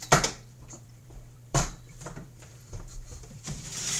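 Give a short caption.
Scattered knocks and clicks of hands and equipment being handled around the aquarium top.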